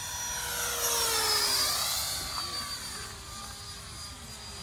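Freewing F-15 RC jet's twin 90 mm electric ducted fans whining on a fast pass. The sound is loudest about one to two seconds in, and its pitch falls as the jet goes by.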